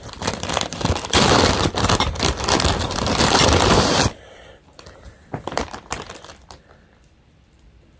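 Clear plastic zip-top bag crinkling loudly as a guitar bridge is worked out of it, stopping after about four seconds; a few light clicks follow, then near silence.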